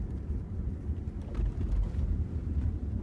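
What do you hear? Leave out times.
Low rumble of a car on the move, road and engine noise heard from inside the cabin.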